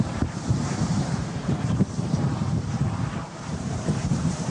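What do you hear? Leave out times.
Wind buffeting a handheld camera's microphone outdoors: an uneven low rumble that rises and falls.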